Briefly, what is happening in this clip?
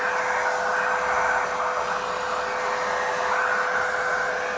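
Wet-and-dry vacuum cleaner running steadily, its narrow nozzle sucking dust out of a window's sliding track.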